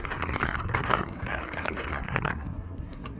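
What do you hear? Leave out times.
Footsteps and handling noise from a walking camera, as irregular crunchy clicks, over a low wind rumble on the microphone.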